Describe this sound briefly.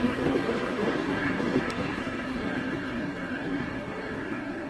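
Siemens Venture passenger cars of a VIA Rail train rolling past: a steady rumble of wheels on rail with a humming tone and a few sharp clicks.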